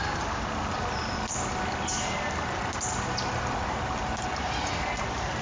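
Charcoal fire burning in a metal fire pit, crackling with scattered sharp pops over a steady background hiss, while short high chirps come and go.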